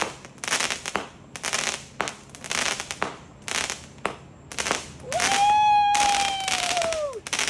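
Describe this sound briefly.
Consumer aerial fireworks going off.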